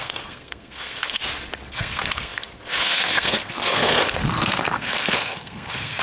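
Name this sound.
skis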